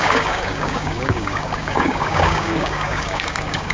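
Wooden paddles dipping and pulling through river water beside a wooden dug-out canoe, with water trickling and lapping, and a few short knocks about three and a half seconds in. Faint voices in the background.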